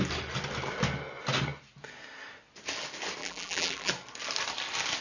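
Loose plastic Lego pieces clicking and rattling against one another and the tabletop as they are handled and dropped in, a dense clatter in the first couple of seconds, then lighter scattered clicks.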